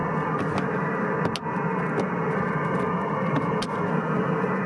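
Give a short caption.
Radio baseball broadcast playing through the newly installed rear-deck speaker of a 2007 Honda Civic, between the announcer's calls: a steady, narrow-sounding rush of noise without commentary.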